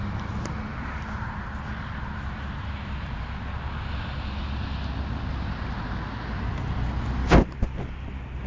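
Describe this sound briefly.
Steady low outdoor rumble.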